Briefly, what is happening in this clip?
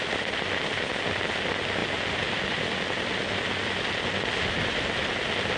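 Steady hiss with a few faint clicks, the noise floor of an old silent film transfer; no sound from the scene itself.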